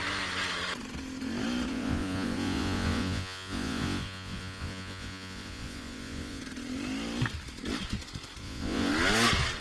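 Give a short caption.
2014 KTM 250 XC-W two-stroke dirt bike engine being ridden, revving up and falling back again and again as the throttle is worked.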